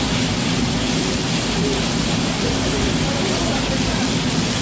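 Steady night-time ambient noise: an even hiss with a low hum underneath and no distinct events.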